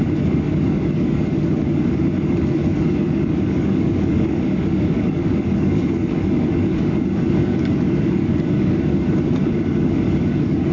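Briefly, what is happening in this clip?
Steady cabin noise inside a Boeing 737-800 taxiing, its CFM56-7B engines at idle: an even low rumble with a faint high whine held on one pitch.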